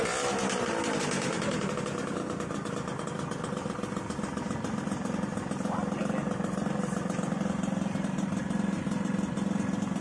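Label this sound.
motorcycle exhaust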